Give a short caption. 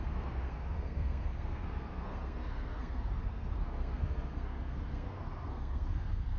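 Steady low rumble of passing road traffic, with no single event standing out.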